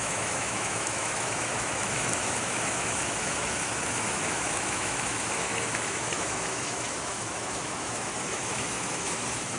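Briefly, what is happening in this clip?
Heavy rain falling steadily on wet pavement and roofs, a constant hiss with now and then a sharper drop tick.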